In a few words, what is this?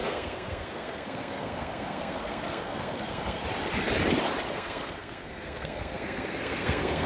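ocean waves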